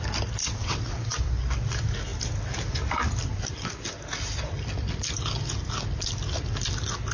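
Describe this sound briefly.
Close-up eating sounds: someone biting and chewing fried pig intestine, with many short crunchy clicks at irregular intervals over a steady low hum.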